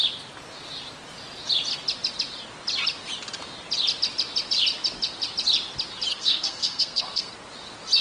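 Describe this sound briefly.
Wild birds chirping busily: quick runs of short, high chirps with brief pauses between the runs.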